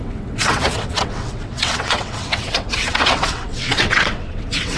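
Paper rustling as the stiff white pages of an album are turned and handled, in a series of short swishes.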